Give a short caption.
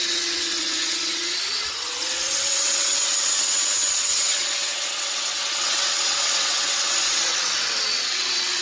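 Corded angle grinder running and cutting through an air-conditioner radiator coil.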